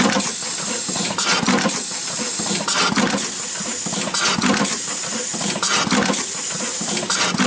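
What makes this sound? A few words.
crimping machine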